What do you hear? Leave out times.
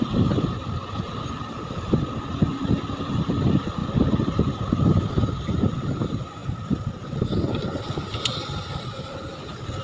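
Large Sumitomo hydraulic excavator's diesel engine working as it digs and loads a dump truck, an uneven low rumble.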